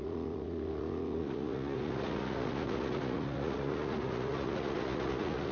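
Two Harley-Davidson V-Rods revving hard side by side during burnouts, the engine note wavering up and down. From about one and a half seconds in, a loud hiss of spinning, smoking rear tyres builds over the engines.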